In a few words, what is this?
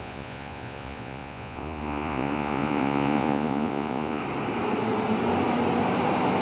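bus engine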